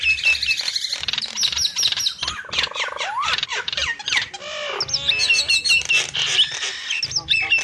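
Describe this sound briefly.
Javan mynas (jalak kebo) calling without pause: a dense run of harsh squawks, chattering and clicking notes, from a bird-lure recording.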